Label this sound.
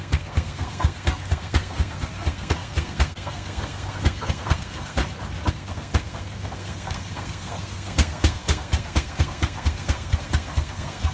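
tractor engine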